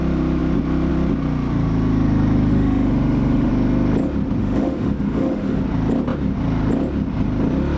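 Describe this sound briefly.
KTM 525 single-cylinder four-stroke engine running just after starting, its revs rising from about 1,400 rpm to over 3,000 rpm and held there. The owner calls it a bit lumpy since its rebuild.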